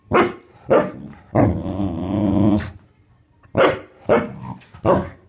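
A dog barking: two sharp barks, then a drawn-out vocal sound lasting over a second, then three more barks in quick succession.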